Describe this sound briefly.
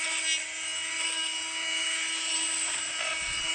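Harbor Freight Chicago oscillating multi-tool running with a steady high buzz, its vibrating scraper blade rasping old wax-moth-damaged comb off a wooden beehive frame.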